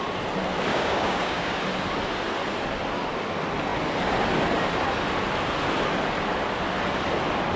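Ocean waves breaking on a beach: a steady wash of surf that swells slightly about a second in and again around halfway.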